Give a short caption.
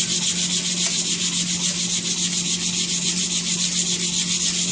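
Steel knife blade being hand-sanded on abrasive paper.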